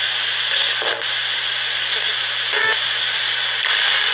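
RadioShack 20-125 portable radio modified as a spirit box, sweeping through stations: steady static hiss broken four times by brief clipped snippets of broadcast sound. The operator reads such fragments as spirit words.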